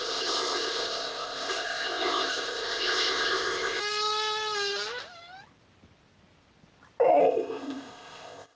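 A long, high-pitched screeching fart holding one steady tone, wavering briefly twice and ending in a short upward squeak about five seconds in. After a pause, one short, louder burst comes near the end.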